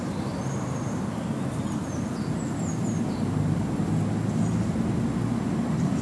Hagenauer Strasse, Wiesbaden, Parkplatz
Früh am Morgen